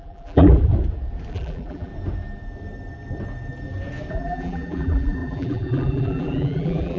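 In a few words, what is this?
electric train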